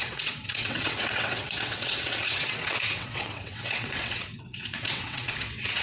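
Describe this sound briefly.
A sheet of paper being folded over and over by hand, its creases pressed down: irregular rustling and crinkling strokes.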